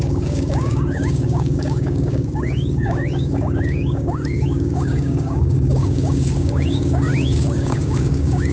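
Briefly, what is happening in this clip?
Guinea pigs chewing and crunching fruit and vegetables.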